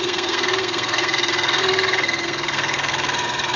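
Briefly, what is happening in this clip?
Hegner scroll saw running at mid-range speed, its jeweler's metal-cutting blade sawing through thin mild steel, about 20 gauge.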